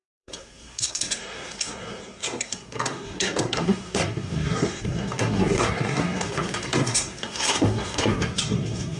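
Scattered metal clicks, knocks and scrapes of a hand wrench working on a boiler's relief-valve fitting and drip-leg pipe.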